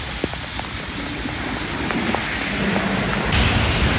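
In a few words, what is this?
rain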